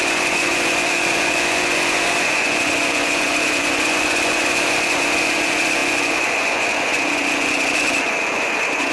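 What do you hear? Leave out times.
Quad bike (ATV) engine running steadily under way on a dirt track, loud and close, its note breaking off briefly a few times. A steady high whine sits over the engine throughout.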